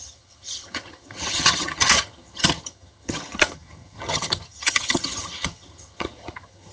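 A school bag being unpacked: rustling, with irregular clicks and knocks as a pencil case, a metal tin and a notebook are taken out and set down on a wooden table. The sharpest knock comes about one and a half seconds in.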